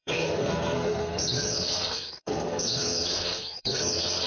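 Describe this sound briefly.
Oriental magpie-robin singing: repeated phrases of loud, sweeping whistled notes.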